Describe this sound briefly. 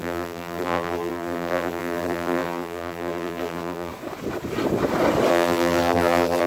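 Snowboards scraping and carving over packed snow, with wind rushing over the microphone; the scrape swells and eases as the riders turn.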